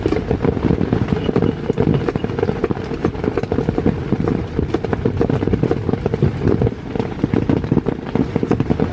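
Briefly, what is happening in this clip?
Heavy rain drumming on a tent, a dense, steady crackle of countless drops.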